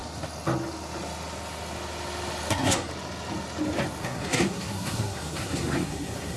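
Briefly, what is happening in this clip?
Hydraulic excavator's diesel engine running steadily, with scattered sharp knocks and clatter of boulders as the bucket places loose rock.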